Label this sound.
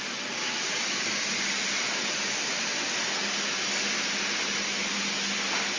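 knitting machine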